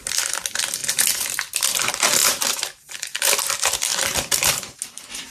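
Foil wrapper of a Pokémon TCG booster pack crinkling as it is handled and opened, in two spells of crackling with a short pause about two and a half seconds in.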